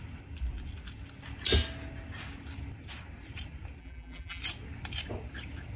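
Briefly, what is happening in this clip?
A metal spoon scraping the pulp out of a halved tomato, with soft, scattered scrapes and clicks.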